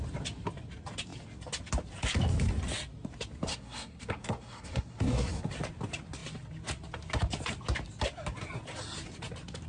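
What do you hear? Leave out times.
Gaga ball game on concrete: a rubber ball slapped, bounced and knocked against cardboard pit walls, with sneakers stepping and scuffing, making irregular knocks and a few louder thuds.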